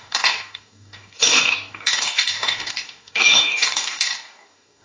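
Ice cubes dropped into glass tumblers, clinking against the glass in several quick strikes, each leaving a short high ring.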